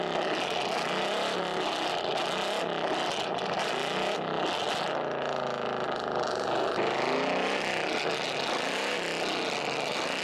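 Ford Mustang's exhaust, loud, revving hard again and again at a standstill, with sharp pops and crackles in the first half as it spits flames from the exhaust tip.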